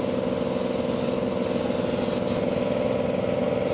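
Compressed-air paint spray gun hissing steadily over the even hum of the air compressor feeding it. The hiss thins briefly twice, about one and a half seconds in and again past the three-second mark.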